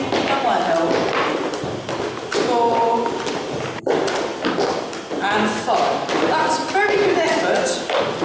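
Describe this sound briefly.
Speech: a person talking throughout.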